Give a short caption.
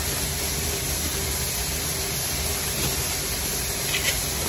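Kitchen faucet running steadily into a stainless steel sink, a constant hiss of water.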